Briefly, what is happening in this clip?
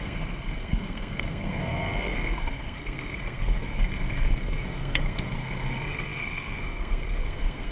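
Outboard motor of a small fishing boat running steadily nearby.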